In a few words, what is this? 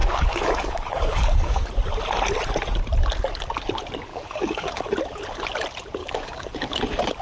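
wind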